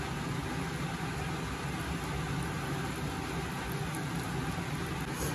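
Peanuts frying in oil in a pan, a faint even sizzle, over a steady low mechanical hum.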